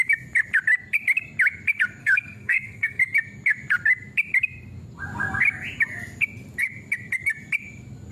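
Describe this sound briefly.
Yellow-vented bulbul singing long runs of rapid chattering notes.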